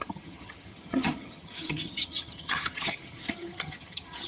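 Paper and cardboard handling: a folded paper user manual and a thin cardboard box tray being picked up and moved, giving a scatter of soft rustles and light taps.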